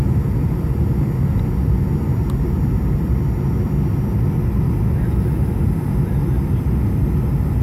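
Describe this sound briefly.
Boeing 737-800 cabin noise on final approach, heard from a window seat beside the wing: a steady, loud low rumble of airflow and the CFM56-7B turbofan engines, unchanging throughout.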